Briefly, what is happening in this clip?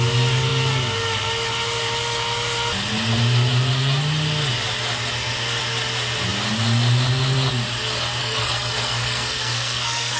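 Angle grinder with a trimming disc running steadily against a cow's hoof claw.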